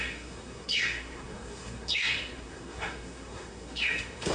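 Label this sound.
budgie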